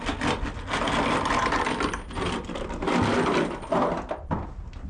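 Rapid clattering and rattling of hard objects knocking together, in two busy stretches that ease off near the end.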